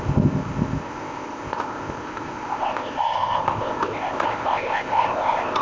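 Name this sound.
cricket bat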